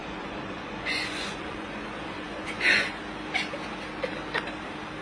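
Young woman crying: a string of short, high-pitched sobbing cries, the loudest about three seconds in, over a steady background hiss and hum.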